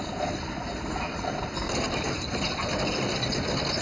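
A light box truck driving slowly over a rough, potholed dirt road, its engine running and its body rattling, with a few sharp knocks about two seconds in.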